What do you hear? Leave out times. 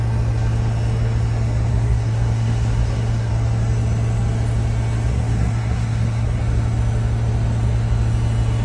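Steady low machinery hum, one unchanging pitched drone with a fainter higher overtone over a light rushing noise.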